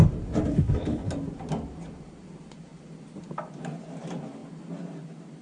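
Handling noise at a furnace control board: clicks, taps and rustling as wires and multimeter test leads are moved about, opening with a knock. The clicks are busiest in the first two seconds, then become sparse over a low steady hum.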